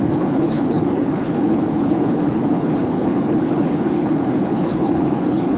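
Steady drone of a Boeing 737-800 in flight heard from inside the cabin: its CFM56 turbofan engines and rushing airflow make a constant low, dense rumble.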